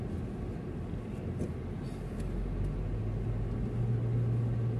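Car engine and road noise heard from inside the cabin while driving: a steady low hum that grows a little stronger about three seconds in.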